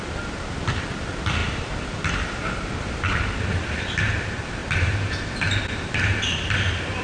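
Basketball being dribbled on a wooden sports-hall floor: faint, sharp bounces at an uneven rate, about one to two a second. Short high sneaker squeaks come in during the second half.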